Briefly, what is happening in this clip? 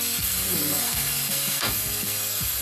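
Stir-fry filling of onion, shrimp, grated carrot and mushrooms sizzling steadily in a frying pan as raw minced meat is added.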